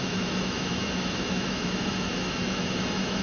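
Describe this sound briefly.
Steady background hum and hiss of a large indoor arena, with no distinct event.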